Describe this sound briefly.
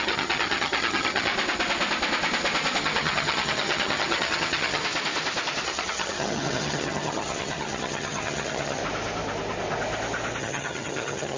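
NSW C38 class Pacific steam locomotive 3801 working hard, its exhaust beating fast and evenly.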